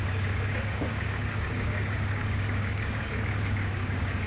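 Engine of an off-road 4x4 idling steadily, a constant low hum.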